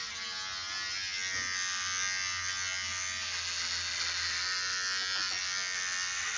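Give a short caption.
Braun MGK3220 cordless trimmer running with a steady motor buzz as it cuts the hair at the side of the head and around the ear.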